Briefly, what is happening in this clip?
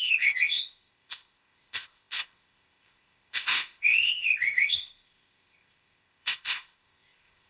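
White-rumped shama (murai batu) calling.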